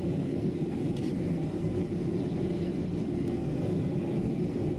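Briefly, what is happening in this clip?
Steady cabin noise inside a Boeing 737-8200 airliner in flight: a low, even rush of airflow and engine drone heard at a window seat.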